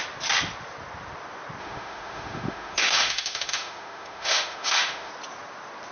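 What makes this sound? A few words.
airsoft shotgun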